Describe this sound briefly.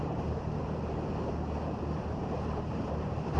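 Boat's bow running through rough sea: a steady rush of water and spray, with wind buffeting the microphone.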